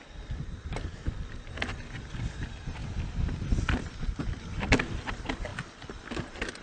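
Scott Genius mountain bike rolling over a rocky dirt trail: a steady low rumble of tyres and air on the mic, with scattered clicks and clattering knocks from the bike over rocks, the loudest of them between about three and six seconds in.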